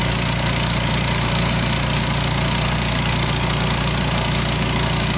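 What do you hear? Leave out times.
Gasoline engine of a portable bandsaw mill running steadily.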